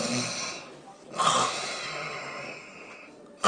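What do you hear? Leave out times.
A man snoring through his open mouth.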